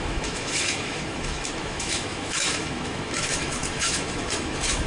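Handling of plastic-packeted jewellery: a string of short crinkles and clicks, loudest about two and a half seconds in.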